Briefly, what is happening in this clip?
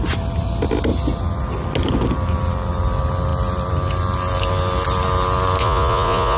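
A motor vehicle's engine drawing nearer.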